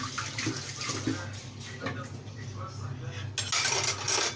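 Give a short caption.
Washing up at a stainless steel sink: tap water running while metal pots, bowls and utensils clatter and scrape.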